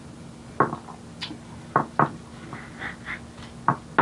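Metal cutlery knocking against a plate while watermelon is cut up and picked off it: about five short, sharp knocks, two close pairs around one and a half and three and a half seconds in, the last the loudest, with fainter ticks between.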